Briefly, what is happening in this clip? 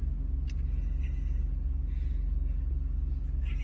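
Steady low rumble of a car's engine and road noise heard inside the cabin.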